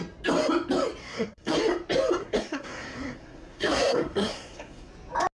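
A man coughing hard in repeated fits, harsh coughs in clusters of two or three, acted out as a heavy 'corona cough'. The coughing cuts off abruptly about five and a half seconds in.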